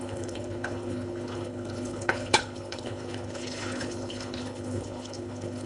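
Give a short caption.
Samosas deep-frying in hot oil in a karahi.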